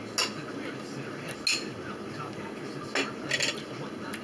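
A metal fork clinking against a small ceramic plate: three sharp clinks spaced more than a second apart, then a quick cluster of lighter clinks near the end.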